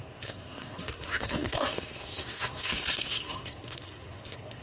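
Clear plastic blister pack being peeled and torn open from its card backing: irregular crinkling and crackling, loudest in a cluster of sharp crackles from about one to two and a half seconds in, then a few faint ticks.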